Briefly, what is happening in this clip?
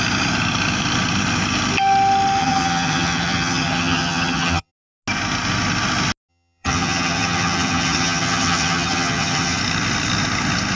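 Fiat 640 tractor's four-cylinder diesel engine running steadily at working speed, a loud even drone.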